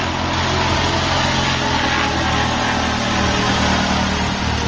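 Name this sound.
aircraft engine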